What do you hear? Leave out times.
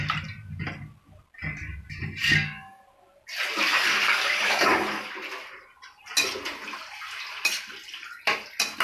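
Steel ladle stirring manathakkali (black nightshade) leaves in a stainless steel kadai as they fry.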